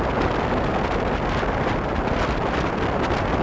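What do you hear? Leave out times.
Steady wind rush on the microphone of a camera mounted on a jeep driving across a flat sandy beach, mixed with the vehicle's running noise.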